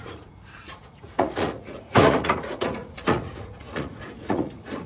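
Scraping, rubbing and knocking of parts being worked by hand inside a steel car door shell, in a run of irregular strokes, the loudest about two seconds in.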